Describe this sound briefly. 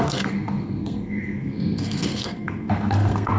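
A white spoon stirring a thick cream, mayonnaise and powdered-sugar mixture in a glass bowl, scraping and knocking against the glass with sharp clinks at irregular moments.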